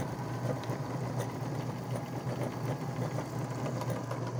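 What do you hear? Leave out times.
Salvaged 1/3-horsepower clothes-dryer electric motor running, turning a V-belt and pulley on a secondary shaft in pillow-block bearings. A steady low hum sits under a busy mechanical clatter.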